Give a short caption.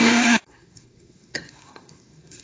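Electric stand mixer motor running steadily as its beater mixes flour into cake batter, with a steady hum and a higher whine.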